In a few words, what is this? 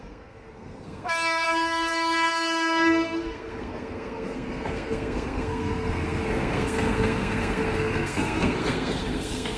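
train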